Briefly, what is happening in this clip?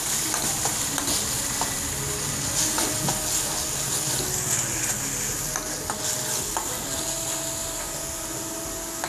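Chopped onion and ginger paste sizzling in a little oil in a stainless steel kadai while a steel ladle stirs and scrapes it, with frequent light clicks of the ladle against the pan.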